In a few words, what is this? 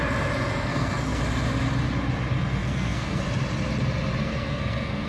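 road traffic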